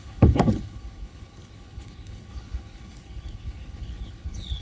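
Wind rumbling on the microphone, with one short loud burst about half a second in.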